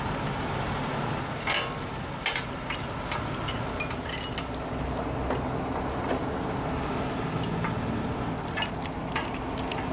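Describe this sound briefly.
Scattered sharp metal clinks of recovery chains and hooks being handled and rigged, about a dozen over the stretch, over a steady hum of running vehicles.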